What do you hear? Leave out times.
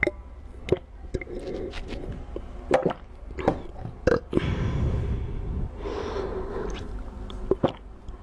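Close-miked gulping and swallowing as a drink is downed in long draughts from a plastic jar: repeated throat gulps with many sharp, wet mouth and throat clicks.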